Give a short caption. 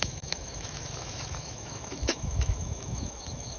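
Crickets and other night insects trill steadily, high-pitched, with a regular pulsing chirp beneath. Scattered small crackles and knocks come from a wood campfire and from cookware being handled.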